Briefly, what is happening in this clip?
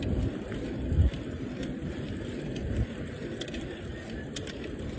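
Bicycle rolling along a paved street: steady low tyre-and-road rumble with mechanical ticking and rattling from the bike, and scattered sharp clicks.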